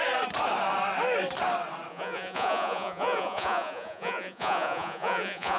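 A crowd of men beating their chests in unison during matam, one sharp slap about every second, while many voices chant and call out together between the beats.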